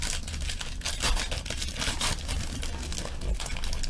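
Plastic trading-card pack wrappers crinkling and tearing as they are opened and crumpled by hand, with sharper crackles about a second in and again about two seconds in.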